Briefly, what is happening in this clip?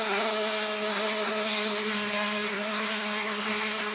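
Electric multicopter's motors and propellers humming steadily as it hovers, holding position. The pitch stays steady, wavering only slightly now and then.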